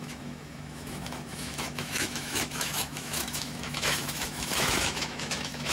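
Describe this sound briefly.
Scissors cutting out a paper pattern piece: faint runs of snips and paper rustling, broken by short pauses, with one louder rustle late on.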